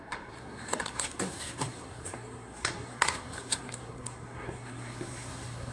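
Small plastic spoon tapping and scraping in a thin clear plastic blister tray while mixing two-part epoxy: scattered, irregular light clicks, with a brief sharp rustle near the end.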